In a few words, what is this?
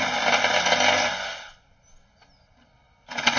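reciprocating saw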